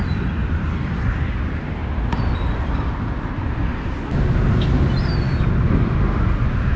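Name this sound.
outdoor ambience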